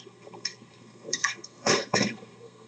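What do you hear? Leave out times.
Light plastic clicks and taps from a Lego Batwing model being handled.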